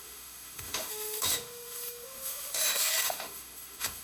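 Metal spatula scraping and knocking on a cast-iron tawa as a chapati is spread with ghee and flipped, over a light sizzle. There are sharp scrapes about one and one and a half seconds in, the loudest around three seconds in, and a knock near the end.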